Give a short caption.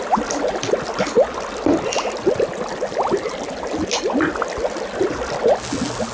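Slime being squished and kneaded by hand in a bowl, a steady run of small, irregular wet clicks and pops.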